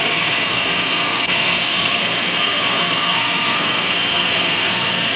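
A 3/4 hp electric induction motor running on mains power and belt-driving a 2900-watt generator head, a steady machine hum with a high-pitched whine over it.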